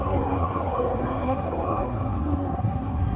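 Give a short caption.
Muezzin's call to prayer (adhan) over the mosque's loudspeakers.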